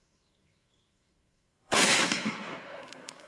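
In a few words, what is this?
gunshot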